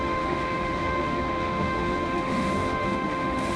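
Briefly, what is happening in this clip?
Cruise ferry Silja Symphony's engines and ventilation machinery running in a steady drone: a low rumble with several steady whining tones on top.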